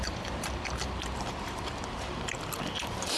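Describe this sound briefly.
Close-up eating sounds from a person chewing and biting.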